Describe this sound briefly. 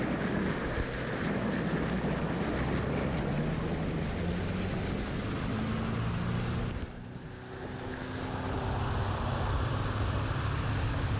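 G3 aluminum fishing boat running at speed: water rushing and spraying along the hull, the outboard motor's drone underneath, and wind on the microphone.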